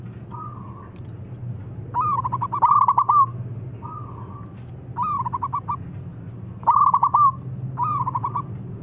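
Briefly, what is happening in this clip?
A young local zebra dove (perkutut), thick-voiced, cooing in short bursts of rapid staccato trilled notes.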